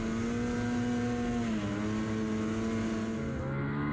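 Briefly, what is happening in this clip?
Snowmobile engine running hard at high, steady revs.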